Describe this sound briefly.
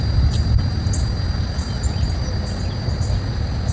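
Outdoor ambience under an approaching thunderstorm.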